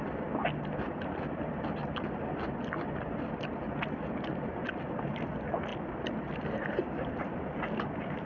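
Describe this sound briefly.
Close-miked eating sounds: fingers mixing and scooping rice and curry on a stainless steel plate, and chewing, as many small wet clicks and scrapes over a steady hiss.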